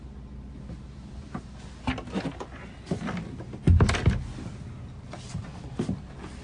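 A wooden cabin door's metal push-button latch clicking as it is pressed. The loudest moment is a quick cluster of knocks about three and a half seconds in, with lighter scattered clicks before and after it.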